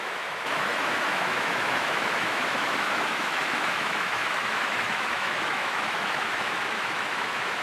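Multi-tiered waterfall rushing over rock ledges into a shallow pool: a steady, loud wash of falling water that grows louder less than a second in.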